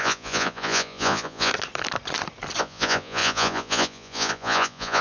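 Plastic food wrapper crinkled and squeezed in the hands close to the microphone: a rapid, irregular run of crackles.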